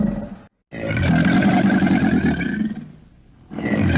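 Spectacled caiman calling: one call breaks off abruptly about half a second in, a second call lasts about two seconds, and a third begins near the end.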